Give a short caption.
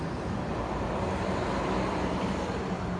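Passing road traffic.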